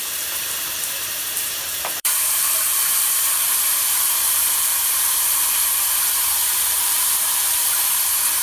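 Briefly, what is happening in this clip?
Delta In2ition shower head spraying water onto a tiled wall: a steady hiss of running water.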